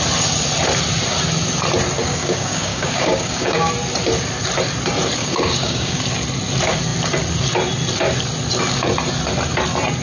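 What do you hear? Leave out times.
Washed raw chicken pieces sizzling in hot oil and onion-spice masala in a steel pan.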